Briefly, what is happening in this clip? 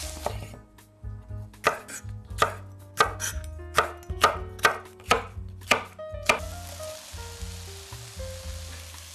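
Onions sizzling and frying in a stainless steel sauté pan.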